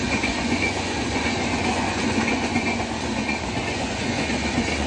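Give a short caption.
Express passenger coaches rushing past at speed, with a continuous rumble and wheels clattering over rail joints.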